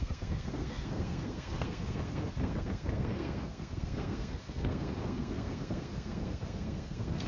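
Wind buffeting the camcorder's microphone: a loud, uneven low rumble with no speech over it.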